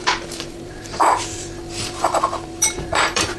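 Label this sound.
knife chopping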